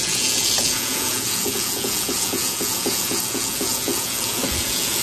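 Kitchen tap water running steadily onto dry black beans as they are rinsed, with faint light clicks as the beans are stirred in the stream.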